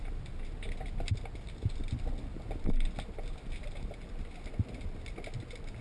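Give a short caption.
Underwater sound heard through a camera mounted on a speargun.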